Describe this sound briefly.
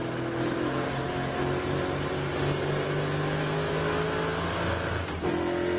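Race-prepared 1965 Ford Mustang's engine at racing speed, heard from inside the cabin. It pulls hard and rises in pitch through the gears, breaking at each upshift.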